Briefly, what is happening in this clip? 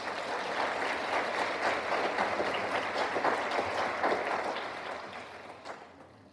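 Audience clapping in applause.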